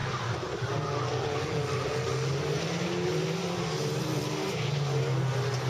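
Several banger racing cars' engines running hard as they race around the track, their pitch rising and falling over a loud, rough wash of noise.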